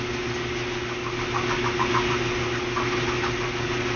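A steady low hum under an even hiss of background noise, with faint brief sounds in the middle.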